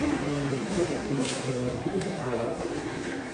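Indistinct background chatter of spectators' voices in a sports hall, without clear words.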